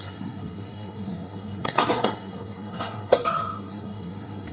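Glass bottles and barware clinking as they are handled: a short clatter of knocks about two seconds in, then a single sharp clink that rings briefly a second later, over a steady low hum.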